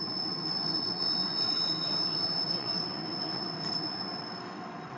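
Interior of a 735 series electric train slowing: a steady high squeal over the rumble of the running gear, dying away about four seconds in.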